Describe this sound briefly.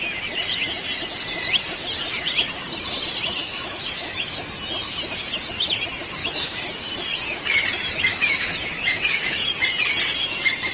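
Small birds chirping in a dense, continuous chatter.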